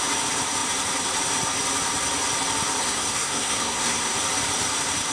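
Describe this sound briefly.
Large vertical band sawmill running, its blade sawing lengthwise through a big log: a steady high-pitched whine over a constant hiss.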